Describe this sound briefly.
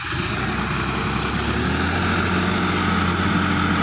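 Sonalika DI-50 RX tractor's diesel engine working under load as the tractor climbs out of the mud.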